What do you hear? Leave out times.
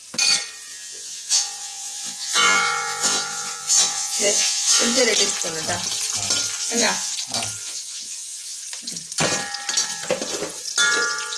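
Onions, garlic and green chillies sizzling in an aluminium kadai while a spatula scrapes and knocks against the pan.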